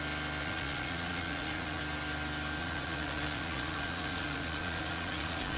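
A 32 mm indexable-insert end mill (BIG DAISHOWA Fullcut Mill type FCM) cutting medium-carbon steel on a machining centre. The cut makes a steady drone with several constant low tones under a high hiss.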